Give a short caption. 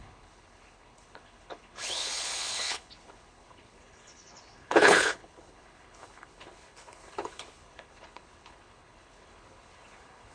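Power drill-driver backing out the screws that hold a dishwasher's plastic panel, run in two short spurts, each spinning up with a rising whine.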